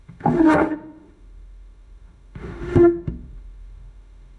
The sound of table when pushed or moved from its place.